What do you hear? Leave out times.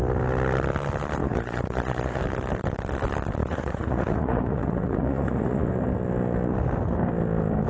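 Motorcycle engine being ridden hard.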